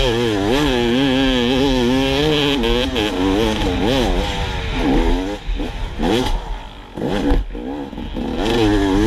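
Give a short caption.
Husqvarna TE 300 two-stroke enduro motorcycle ridden hard, heard from the rider's helmet, its engine revving up and dropping back again and again through the turns. Clattering knocks from the bike over the rough dirt track run through it.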